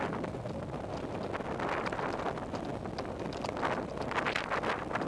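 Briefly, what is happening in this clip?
Mountain bike ridden fast down a dirt singletrack, heard from a camera on the bike or rider: steady wind buffeting on the microphone over tyre rumble and the rattle of the bike over rocks and roots. The wind noise swells now and then.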